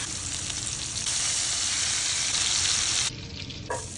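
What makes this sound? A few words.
sizzling food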